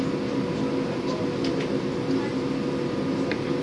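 Steady electric hum and low rumble inside a tram, with a few faint ticks.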